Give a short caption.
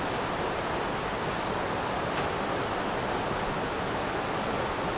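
Shallow rocky river running fast over stones: a steady rush of water.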